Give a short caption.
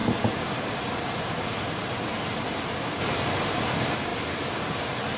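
Chicken wings deep-frying in hot oil: a steady sizzle.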